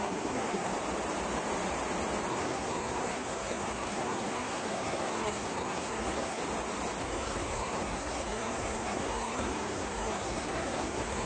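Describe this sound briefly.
Heavy monsoon rain falling steadily on corrugated tin roofs and a flooded yard, an even, unbroken downpour.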